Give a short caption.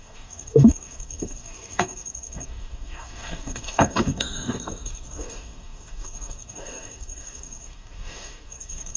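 Water sloshing and splashing as men wade and work beside a wooden boat.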